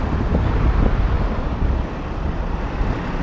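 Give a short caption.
Road traffic on a city arterial road: cars and other motor vehicles passing steadily with a heavy low rumble.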